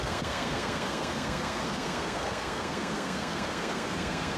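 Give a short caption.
Takakkaw Falls, a tall waterfall, pouring onto rocks in a steady, even rush of water noise.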